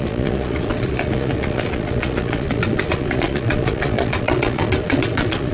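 Hands patting and tapping a bloated bare belly: a run of short, soft pats starting about a second in and thickest between about three and a half and five seconds in, over a faint steady room hum.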